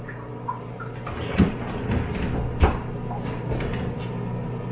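Plastic supplement tubs knocking and rattling as one is pulled from a pantry shelf, with two sharp knocks about a second and a half apart, over a steady low kitchen hum.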